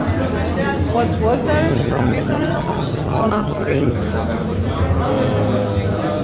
Club/Pub, Bucharest, Str. Academiei nr.19
people, talking, pub, atmosphere
Bucharest, Romania, 20 November 2011, 14:02